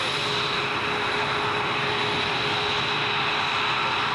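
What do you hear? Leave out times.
Jet aircraft engine running steadily on the ground: a constant roar with high, steady whines on top.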